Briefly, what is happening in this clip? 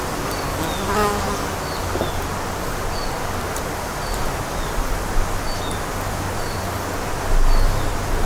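A flying insect buzzing close by, its hum swelling and fading as it moves about.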